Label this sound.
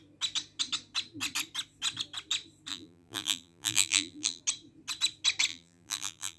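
lovebird chick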